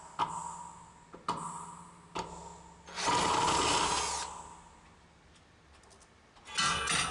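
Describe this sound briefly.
Upcycled bandsaw blades of a kinetic sound installation clicking and ringing in a few sharp metallic strikes.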